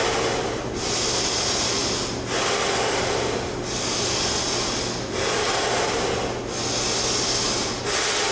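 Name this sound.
breathing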